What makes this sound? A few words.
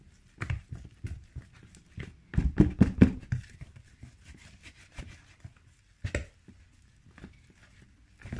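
slime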